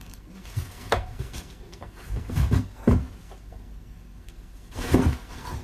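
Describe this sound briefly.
Hard plastic clattering and knocking with rustling of cardboard and packaging, as parts of a new Samsung canister vacuum cleaner are handled and lifted from their box. Scattered sharp knocks.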